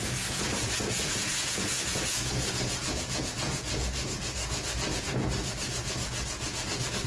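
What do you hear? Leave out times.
Sandpaper on a hand sanding pad rubbed in quick back-and-forth strokes over a plastic Yamaha TZR250 fairing panel, a dry scratchy rasp.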